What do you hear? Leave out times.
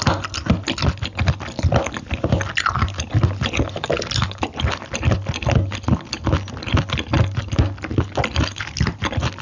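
Close-miked chewing of raw abalone slices: a steady run of wet, crunchy mouth sounds with short clicks, broken by two brief lulls.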